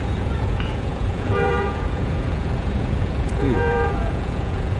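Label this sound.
horn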